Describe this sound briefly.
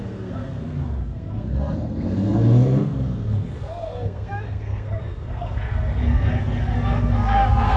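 Pickup truck engine revving up and down several times while towing a car stuck in beach sand.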